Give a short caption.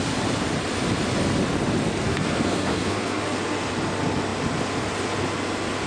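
Volvo crawler excavator's diesel engine running steadily under load as the machine digs and moves on its tracks, with occasional clanks from the undercarriage.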